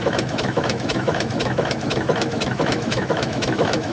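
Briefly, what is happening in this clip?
Burrell Gold Medal steam tractor's engine running.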